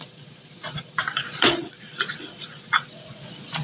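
A handful of scattered taps and clicks of a spoon and metal spatula against a wok as seasoning is added and stirred in, the sharpest tap about one and a half seconds in.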